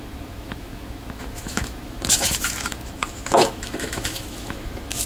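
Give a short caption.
Stack of glossy paper stickers being handled and slid across a table.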